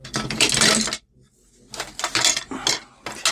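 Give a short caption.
Irregular clattering and rustling as small hard parts and tools are handled on a workbench.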